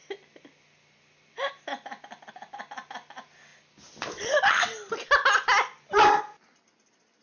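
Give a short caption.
A large dog barks and a person laughs, with thumps and scrabbling as the dog lunges at a cat.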